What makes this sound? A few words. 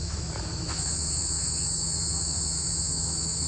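insects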